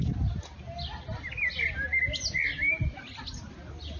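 A bird chirping: a quick run of short, gliding calls in the middle, after low thumps and rumble from the handheld phone near the start.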